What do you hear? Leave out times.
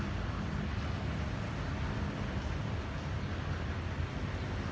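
Steady rain on a wet street with road traffic: an even hiss of rain and tyres over a constant low rumble of passing vehicles.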